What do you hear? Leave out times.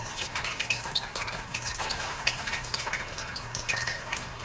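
Frozen, par-boiled potato sticks deep-frying in hot oil in a stainless steel saucepan: a steady sizzle of dense crackling as the bubbling oil cooks them.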